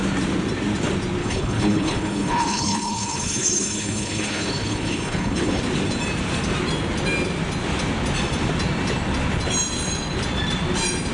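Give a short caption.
Freight train of loaded covered hopper cars rolling through a grade crossing: a steady rumble of steel wheels and clatter over the rails, with a few brief high-pitched wheel squeals as the train curves off the CSX line.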